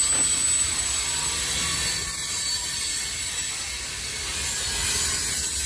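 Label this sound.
freight train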